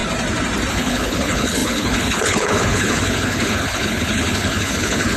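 Steady low hum of factory machinery running, with a brief burst of knocks about two seconds in.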